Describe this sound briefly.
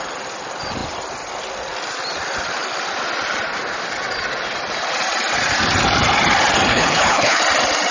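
Electric drive of a 1:5 scale RC Fennek armoured car running as it drives over ploughed soil: motor and gear whine mixed with tyre noise.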